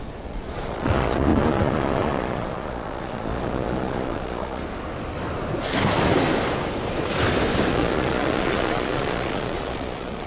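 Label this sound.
ocean surf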